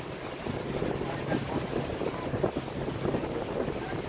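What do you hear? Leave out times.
Tour boat's motor running steadily underway, a constant low hum, with wind buffeting the microphone.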